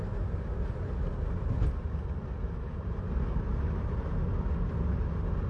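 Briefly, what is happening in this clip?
Steady low rumble of road and engine noise heard from inside a moving car's cabin at cruising speed.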